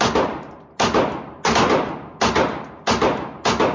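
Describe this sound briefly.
Pistol shots on an indoor range, each with a ringing echo.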